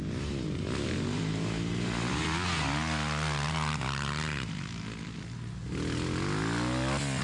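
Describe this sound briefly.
ATV engines accelerating and backing off again and again, pitch rising and falling with the throttle as the quads ride the corners.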